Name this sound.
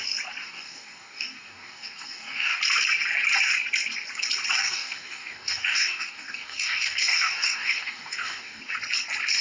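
water splashing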